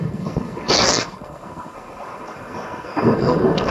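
A single short, sharp burst of hissing noise about a second in, much louder than the faint background.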